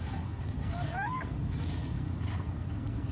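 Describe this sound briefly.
Short, high cries of a young long-tailed macaque, each rising and falling in pitch.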